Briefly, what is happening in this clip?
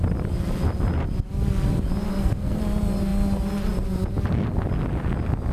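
DJI Phantom quadcopter's four motors and propellers, heard from the camera on board, giving a steady buzzing hum whose pitch shifts now and then. Wind buffets the microphone over the top.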